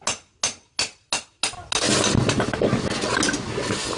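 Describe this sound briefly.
Steady noise of a coal forge fire.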